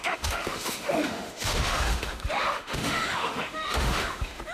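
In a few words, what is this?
blows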